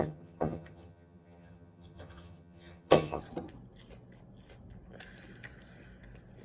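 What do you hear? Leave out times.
A person chewing a mouthful of crunchy cinnamon cereal with milk: soft scattered crunches.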